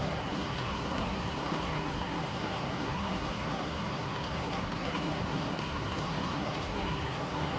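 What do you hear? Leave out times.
A fire truck engine, an ETQ 2250-watt portable generator and a chainsaw running together.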